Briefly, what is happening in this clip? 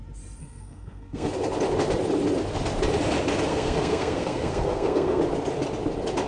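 Passenger train coaches running on the rails, heard from an open coach doorway.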